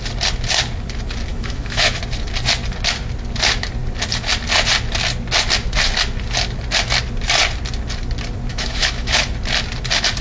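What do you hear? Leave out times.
ShengShou 8x8x8 puzzle cube turned fast by hand in a speedsolve: a rapid, irregular stream of plastic clicks and clacks as its layers snap round.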